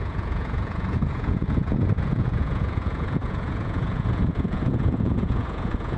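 Swaraj 744 XT tractor's three-cylinder diesel engine running hard under heavy load, a steady dense rumble, as it drags a harrow through deep sand with its rear tyres digging in and its front wheels lifted clear of the ground.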